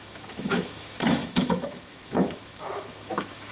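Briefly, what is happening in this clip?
Small metal parts being handled and fitted by hand: scattered clicks, taps and knocks of screws, aluminium spacers and a screwdriver against a stepper motor and an aluminium rail.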